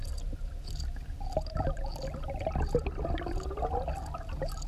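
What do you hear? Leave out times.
Muffled underwater water noise with a low rumble, heard through a submerged camera.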